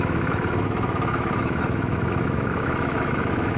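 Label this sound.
motorcycle engine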